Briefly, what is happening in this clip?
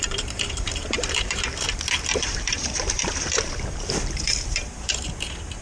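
Spinning reel and rod handling while a hooked trout is reeled in.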